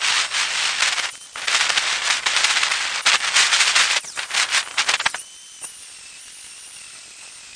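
Angle grinder with an abrasive disc grinding the steel of a sapper axe head: rough, crackling grinding for about six seconds, then much lighter contact, with the grinder's high motor whine going on more quietly.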